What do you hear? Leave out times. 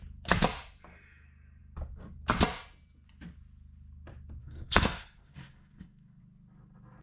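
Knocks, bumps and clicks of an interior door being set into its framed opening.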